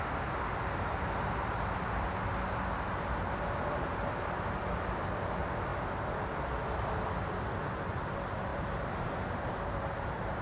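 Steady roar of jet aircraft engines, with a faint, even whine coming in partway through.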